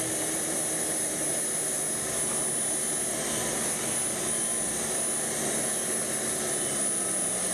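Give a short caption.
Radio-controlled scale helicopter running up on the ground.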